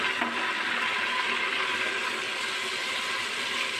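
Ginger-garlic paste sizzling as it fries in hot oil with browned onions, a steady hiss.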